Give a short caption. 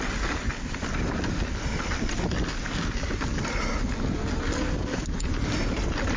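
Mountain bike riding fast down a dirt trail.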